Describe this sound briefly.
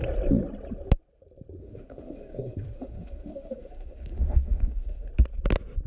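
Ship-deck background of a research vessel: a steady machinery hum over a low rumble.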